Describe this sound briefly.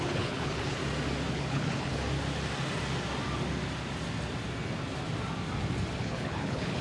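Steady traffic noise of a busy city street, an even, unbroken wash of passing vehicles.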